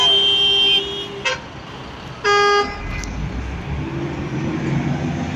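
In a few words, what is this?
vehicle horn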